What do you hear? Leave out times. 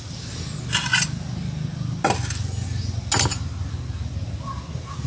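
Laboratory glassware clinking and knocking on a tabletop as flasks and beakers are handled and set down: six or seven short, sharp knocks spread through, over a steady low hum.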